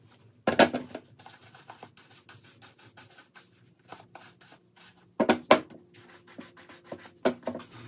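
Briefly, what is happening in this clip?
Horsehair brush buffing a freshly conditioned leather boot to even out the cream and raise a shine: soft rubbing broken by irregular bursts of quick brush strokes, a few sharp strokes louder than the rest.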